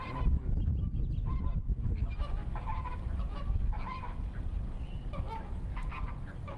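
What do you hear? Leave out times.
A flock of flamingos honking, many short calls overlapping and repeating, over a steady low rumble.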